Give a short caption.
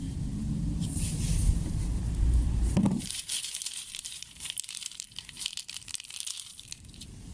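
A hand stirs and rattles a plastic bucket of hard, dry rice puffs coated in black powder, making a dense, dry crackling and clicking of pellets knocking together.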